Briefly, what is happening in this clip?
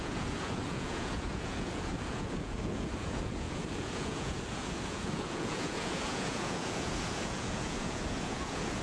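Ocean surf breaking and washing over lava rocks, a steady loud rush with wind blowing on the microphone.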